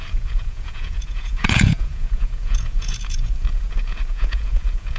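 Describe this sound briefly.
Climbing rope and carabiners scraping and clinking against a harness-mounted camera during a hauled, free-hanging rope ascent, over a steady low rumble. Two sharp metal clanks.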